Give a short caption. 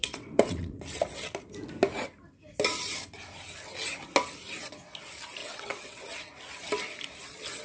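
Steel spoon stirring and scraping through lumps of freshly churned butter in buttermilk in a steel bowl, with frequent sharp clinks of the spoon against the bowl.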